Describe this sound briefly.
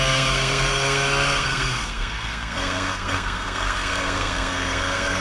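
Go-kart engine heard from onboard the kart, revving up steadily as it accelerates.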